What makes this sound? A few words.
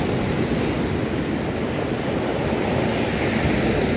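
ocean waves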